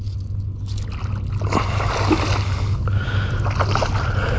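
Water sloshing and splashing, with a steady low wind rumble on the microphone.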